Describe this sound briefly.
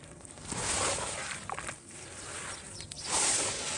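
A pure-sand block soaked in water, squeezed and crumbled by hand, with wet sand sloshing and pouring back into the tub. The squelching and sloshing comes in irregular swells.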